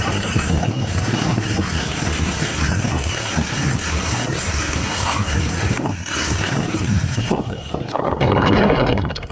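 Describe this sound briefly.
Motorcycle engine of a sidecar tricycle running steadily while under way, with road and wind noise buffeting the microphone.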